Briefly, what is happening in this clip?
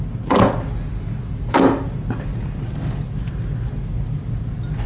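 Thick glossy slime, store-bought slime loosened with clear glue, being pressed, folded and stretched by hand, giving seven sharp wet pops and clicks.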